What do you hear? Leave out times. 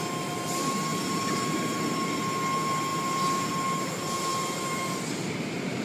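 Automatic car wash running: a steady rush of water spray and machinery.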